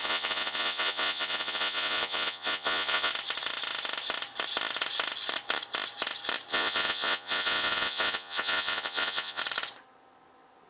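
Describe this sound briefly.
Wire-feed welding gun arc on steel tubing.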